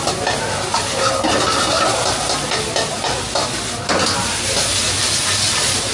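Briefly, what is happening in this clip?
Fried rice stir-frying in a wok over a gas burner.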